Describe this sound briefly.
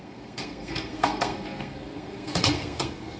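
Metal pot lids and a ladle clattering against aluminium cooking pots on a gas stove.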